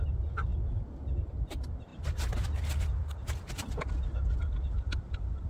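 Hand tools clicking and scraping against a tractor tire's rim and rubber valve stem while the stem is worked back into its hole, with faint bird calls in the background.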